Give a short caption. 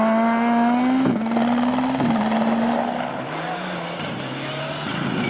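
Rally cars, among them a Skoda Fabia S2000, driven flat out on a tarmac stage, one after another. Their engines rev up and drop sharply again and again with each gear change and lift.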